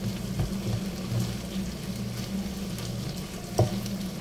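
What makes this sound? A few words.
frying food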